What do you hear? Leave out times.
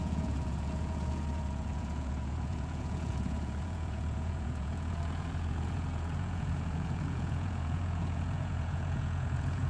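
Massey Ferguson 165 tractor engine running steadily under load while pulling a rotary cutter through grass.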